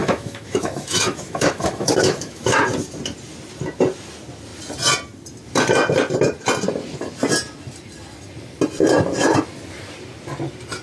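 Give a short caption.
Hollow clay bricks clinking and knocking against one another as they are lifted from a stack and set down edge to edge in rows, in irregular clusters of sharp clacks.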